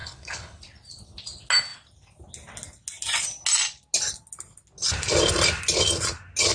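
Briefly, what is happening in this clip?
Metal spatula scraping and clinking against the inside of a metal wok in short, irregular strokes, stirring poppy seeds as they dry-roast.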